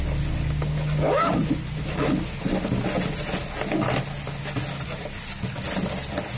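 Rustling and scraping of a black nylon waist bag being handled, turned over and folded, in several short bursts. A low steady hum fades out about a second in.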